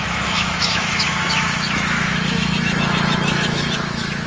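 Outdoor morning ambience: birds chirping here and there over a steady low engine hum that swells about three seconds in and then fades.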